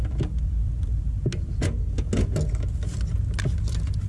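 Scattered small metallic clicks and taps as a screwdriver works at an air-conditioner contactor and its wire terminals, over a steady low rumble.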